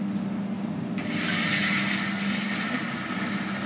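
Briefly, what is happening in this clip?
Construction machinery nearby.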